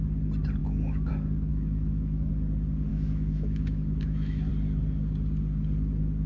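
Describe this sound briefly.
A boat motor running with a steady low hum.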